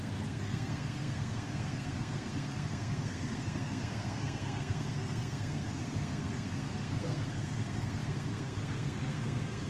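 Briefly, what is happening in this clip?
Steady low rumble of an idling fire engine's diesel.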